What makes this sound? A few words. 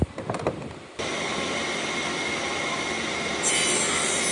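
nail gun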